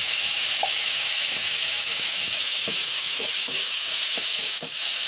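Onion-tomato masala with freshly added chilli powder sizzling and frying in oil in a kadhai, stirred with a metal spatula that scrapes the pan a few times. The sizzle grows louder about halfway through, and a sharp clink of the spatula on the pan comes near the end.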